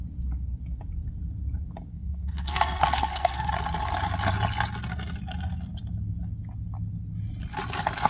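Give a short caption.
A cold coffee drink being sucked up through a plastic straw: three drawn-out sips.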